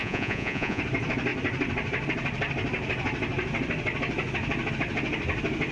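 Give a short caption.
Cargo ship's diesel engine running steadily under load, with a fast even clatter, as the ship manoeuvres off the pier.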